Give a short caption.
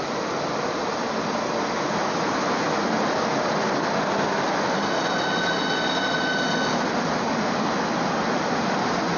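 A Southeastern Class 395 Javelin electric train approaches and runs past the platform.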